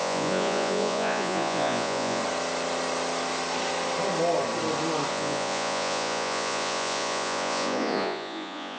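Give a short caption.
Stihl electric pressure washer running steadily, its pump motor humming with the hiss of the water jet as it sprays a slatted floor.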